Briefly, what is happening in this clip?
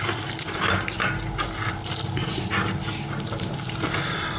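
Close-up eating sounds: chewing, lip smacking and wet mouth clicks as fried chicken and omelette are eaten by hand, the clicks coming irregularly throughout. A steady low hum runs underneath.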